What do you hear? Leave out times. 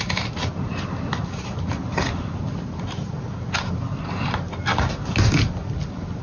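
Small craft scissors cutting out a sheet of die-cut paper words: a few quiet snips.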